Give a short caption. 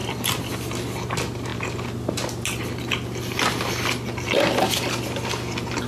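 Close-miked chewing of a mouthful of burrito: soft, wet mouth clicks and smacks scattered through.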